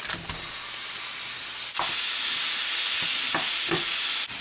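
Ground beef sizzling as it browns in a hot pan, the hiss stepping up louder about two seconds in, with a few sharp knocks of a utensil stirring the meat.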